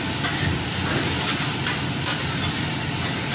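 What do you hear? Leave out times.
Egg and chopped vegetables sizzling on a steel flat-top griddle, with a metal spatula clicking and scraping against the plate now and then.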